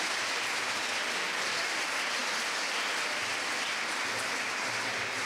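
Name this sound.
applause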